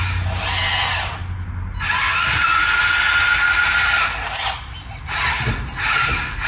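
Electric drive motor and metal gearbox of a Lesu RC Hamm H13i road roller whining as the model drives forward. It pauses about one and a half seconds in, runs again, then starts and stops in short pulls near the end.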